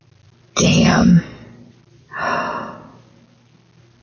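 A woman sighing: a short, sharp voiced breath about a second in, then a softer, breathy exhale.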